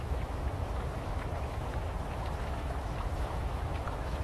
西湖水庫, Lieyu Township - Next to the reservoir
Iron-wood, Next to the reservoir, Wind
Zoom H2n MS +XY